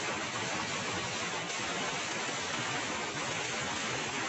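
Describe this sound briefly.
A long string of small firecrackers going off in a rapid, unbroken crackle, the bangs running together into one steady rattle.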